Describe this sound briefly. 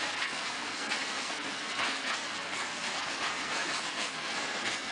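A freight train of ZACS tank wagons rolling steadily past, with a continuous noise of steel wheels running on the rails and scattered clicks.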